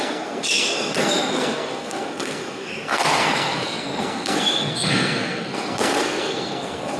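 Doubles squash rally: the ball cracking off racquets and the court walls about once a second, echoing in the court, the loudest hit about two and a half seconds in. Short high squeaks from shoes on the wooden floor come between the hits.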